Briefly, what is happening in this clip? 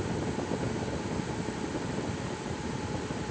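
Steady, unbroken machine-like rumble with a faint steady hum, even in level throughout.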